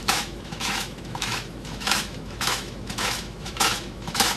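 Hand-twisted salt grinder grinding salt crystals into the bowl: a run of short, crackly grinding strokes, about two a second.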